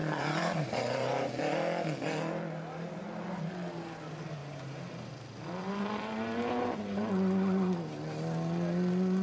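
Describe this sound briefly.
Renault 5 rally car's engine revving hard on a twisting stage. Its note climbs under acceleration and falls sharply several times as the car brakes and changes down for the bends.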